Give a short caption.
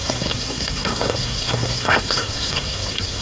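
Close-up eating sounds: chewing and sucking on cooked snail meat picked from the shells, with sharp little clicks of the stick and shells and short bursts of mouth noise. Insects trill steadily in the background.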